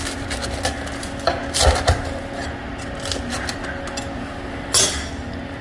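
Chef's knife slicing through crispy-crusted focaccia on a wooden cutting board: a run of small crackling crunches from the crust, with a few sharp knocks of the blade against the board, the loudest a little past halfway.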